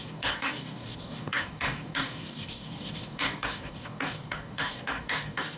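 Handwriting: a dozen or so short scratching strokes of a pen or marker, coming in small groups.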